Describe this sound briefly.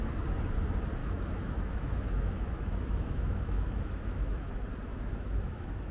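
Road traffic noise.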